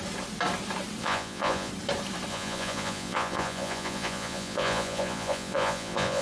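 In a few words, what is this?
wooden spoon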